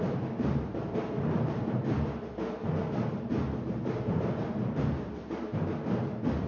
On Francia Avenue in Valparaiso, a batucada band is rehearsing inside a hangar... I record them from the entrance of the place.
18 November 2015, 17:00